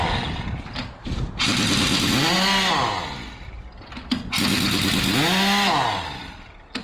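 Pneumatic impact wrench undoing the wheel nuts on a semi-trailer wheel with a punctured tyre. A short burst comes at the start, then two longer runs, each rising and then falling in pitch.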